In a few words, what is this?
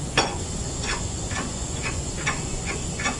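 hydraulic pump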